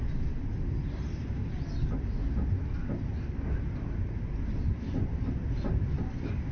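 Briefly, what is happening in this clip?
Class 710 electric multiple unit running at speed, heard from inside the carriage: a steady low rumble of wheels on the track with occasional knocks as they pass over rail joints.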